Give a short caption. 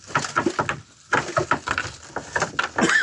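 Wet fishing net being shaken out by hand, throwing off water in irregular splashes and patter, with scattered knocks against the boat.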